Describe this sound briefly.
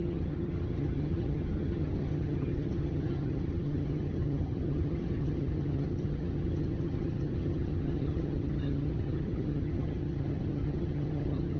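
Steady cabin noise of an Airbus A320-214 in descent: a low, even rumble of its CFM56 engines and the airflow, heard from inside the passenger cabin.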